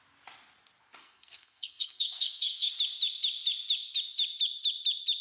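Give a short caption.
A duckling peeping.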